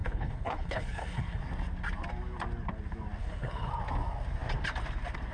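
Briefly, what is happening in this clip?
Irregular knocks, clicks and rustles from a handheld camera being moved about inside a small aircraft cabin, over a steady low rumble, with faint voices.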